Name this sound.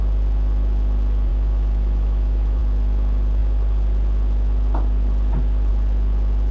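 electrical hum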